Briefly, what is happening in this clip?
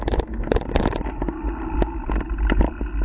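Ride noise from a mountain bike on a dirt forest trail, heard from a camera on the bike: a continuous rush of wind and tyre noise with frequent sharp rattles and knocks as the bike goes over rough ground.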